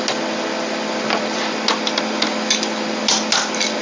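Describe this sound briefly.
Hammer striking wood as boards are knocked together into a wooden wardrobe panel: sharp knocks in irregular groups.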